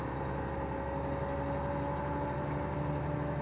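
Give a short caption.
Detroit Diesel Series 60 engine of a 2002 MCI D4000 coach with Allison automatic transmission, heard from inside the cabin near the back as the bus drives.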